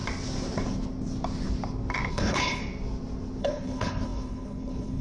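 Kitchen clatter: a few sharp knocks and clinks, a pair about two and a half seconds in and two more around four seconds, over a steady low hum.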